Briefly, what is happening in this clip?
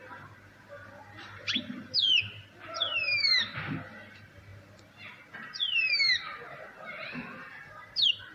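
A small songbird calling.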